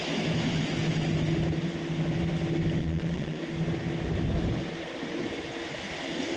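A steady, low-pitched drone that holds for about four seconds and then cuts off, over wind and sea noise.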